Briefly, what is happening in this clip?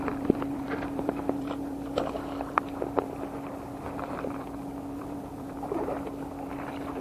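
A small hooked fish splashing and thrashing at the surface in shallow water as it is reeled in and netted, with short sharp ticks and splashes.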